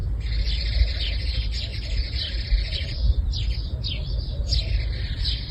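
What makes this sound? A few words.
bird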